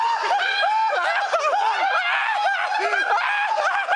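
Young men laughing hard: a long run of short, high-pitched giggles and snickers.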